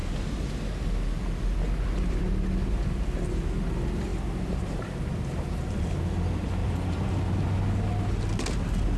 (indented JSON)
{
  "title": "Berlin: Vermessungspunkt Friedelstraße / Maybachufer - Klangvermessung Kreuzkölln ::: 17.12.2010 ::: 17:59",
  "date": "2010-12-17 17:59:00",
  "latitude": "52.49",
  "longitude": "13.43",
  "altitude": "39",
  "timezone": "Europe/Berlin"
}